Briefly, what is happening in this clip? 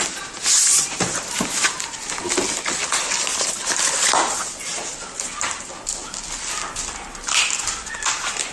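Pages of a spiral-bound paper planner being flipped and handled: irregular paper rustles and light clicks.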